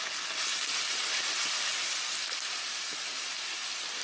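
Bacon, onions and spices sizzling in fat in a stainless steel pan on a hot wood stove: a steady frying hiss with an occasional faint pop.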